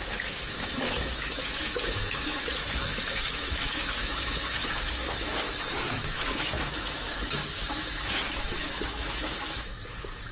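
Water running from a bathroom tap into a sink while hands scrub and splash a cloth in the stream. The running water cuts off about nine and a half seconds in.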